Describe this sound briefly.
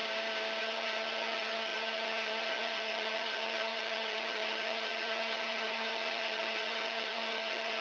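Countertop blender running steadily, blending a smoothie of frozen fruit and greens, with a constant whine over a churning wash.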